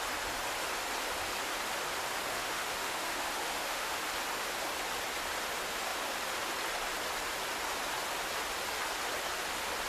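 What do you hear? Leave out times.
Water falling in several thin streams down a stone wall into a pool, a steady splashing.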